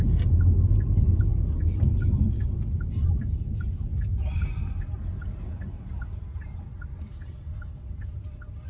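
Car road and engine rumble heard from inside the cabin, fading as the car slows down, with a light regular ticking about two or three times a second.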